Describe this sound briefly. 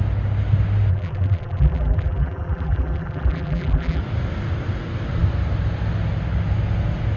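Traffic on a rain-soaked, flooded road: a steady hiss of tyres through water and spray, with the low drone of passing cars and trucks swelling and fading.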